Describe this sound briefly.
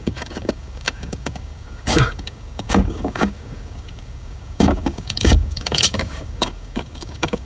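Utility knife blade cutting through the moulded plastic of a vehicle's heater box: irregular clicks, scrapes and sharp cracks as the blade is worked along the edges to cut out the cover over the cabin air filter slot.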